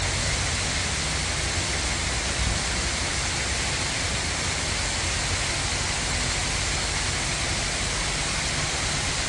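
A steady rushing noise with a ragged low rumble underneath, unchanging throughout.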